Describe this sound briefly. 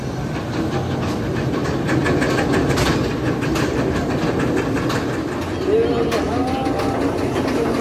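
Bolliger & Mabillard hypercoaster train climbing its chain lift hill.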